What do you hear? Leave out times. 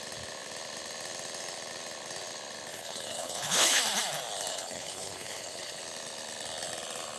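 Husqvarna 390 XP two-stroke chainsaw revving with a wavering pitch.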